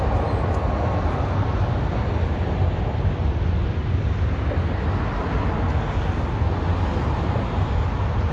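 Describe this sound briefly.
Freight train cars rolling past: a steady low rumble of wheels on rail.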